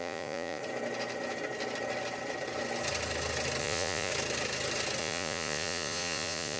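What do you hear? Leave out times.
Old drill press running, its twist bit cutting into the copper sleeve of a cigarette lighter, a steady motor hum with rattle.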